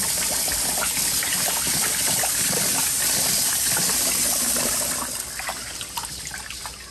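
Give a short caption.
Kitchen faucet running into a stainless steel bowl of rice while a hand swishes and rubs the grains in the water: the last rinse to wash the cloudy starch off the rice.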